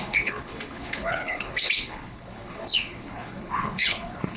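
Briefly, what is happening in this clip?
Lovebirds chirping and squawking in short, high-pitched bursts, over and over.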